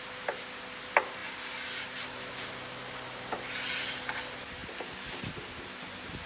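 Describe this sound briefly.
A brush scraping and rubbing across plywood as a black coating is spread on a speaker cabinet.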